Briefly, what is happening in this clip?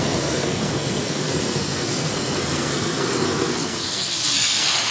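Modified pulling tractor's multiple engines running at full power as it pulls the sled, a dense roar with a thin steady high whine.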